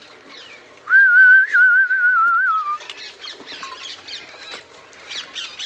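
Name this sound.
whistle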